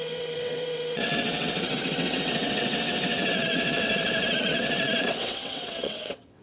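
Cordless drill with a spade bit spinning freely with a steady whine. About half a second in, the bit bites and grinds through the fiberglass deck skin into the plywood beneath for about four seconds, the motor's pitch wavering under load. It then runs free again, winds down and stops near the end.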